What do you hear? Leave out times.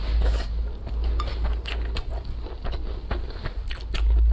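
Close-up eating sounds: wooden chopsticks clicking against a ceramic bowl of rice and green chili peppers, with chewing and biting of the food. Many sharp clicks throughout.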